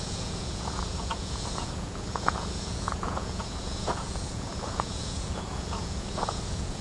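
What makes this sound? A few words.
insects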